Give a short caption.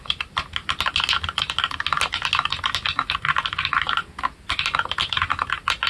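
Fast, continuous typing on a Candybar Premium R2 mechanical keyboard with lubed and filmed Banana Splits linear switches, lubed stabilizers and shelf-liner dampening, set straight on a bare wooden desk with no deskmat.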